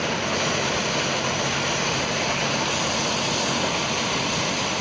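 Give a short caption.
John Deere combine harvester running with a steady mechanical noise.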